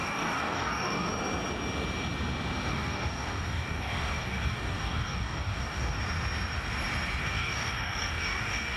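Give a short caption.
English Electric Lightning's twin Rolls-Royce Avon turbojets running loud and steady, with a high whine over the jet noise.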